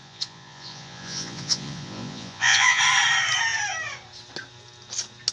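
A rooster crowing once: a single call of about a second and a half that trails off and falls at the end. A few faint clicks sound before and after it.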